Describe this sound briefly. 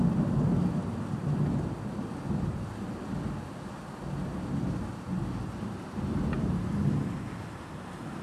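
Thunder rumbling over steady heavy rain.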